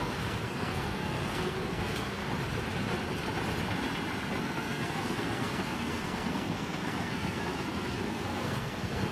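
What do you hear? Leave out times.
Diesel train passing on the line.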